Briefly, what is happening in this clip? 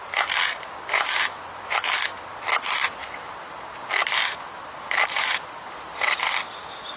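Thick-bladed Richard Kapeller survival knife chopping onion on a wooden cutting board.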